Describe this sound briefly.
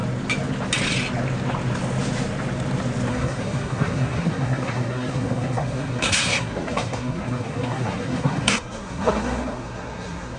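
Chicken gangjeong being cooked: metal utensils clatter and scrape against pots and pans amid frying, over a steady low machine hum.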